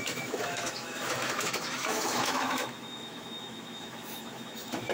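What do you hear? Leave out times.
Canon imageRUNNER office photocopier running a duplex copy job, its paper feed and transport working in repeated bursts of whirring and rustling as sheets pass through to the output tray.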